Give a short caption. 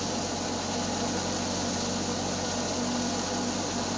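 Wheat thresher running steadily while wheat stalks are fed into it. Its spinning drum, flywheel and belt pulleys give a loud, even mechanical whir with a constant low hum.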